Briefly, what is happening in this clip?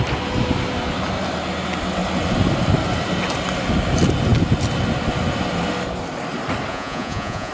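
Engine of an armoured military jeep running as it moves past close by, a steady drone with a held hum.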